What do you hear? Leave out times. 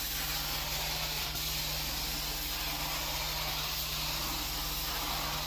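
Carpet steam-cleaning (hot water extraction) machine running with a steady low hum, under the constant hiss of the cleaning wand spraying and sucking up water from the carpet.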